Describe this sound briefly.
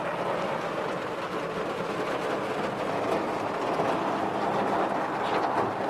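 Heavy rain drumming on the roof and windows of a small Citroën C15 van, heard from inside the cabin: a steady, dense hiss of many small drop taps.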